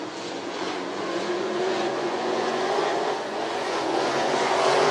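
Several dirt-track stock car engines running under load, a steady roar that grows louder as the cars come closer.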